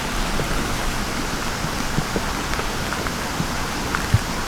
path of seasons, ponds, maribor - tight embrace of frozen rain
beloved trees are breaking all over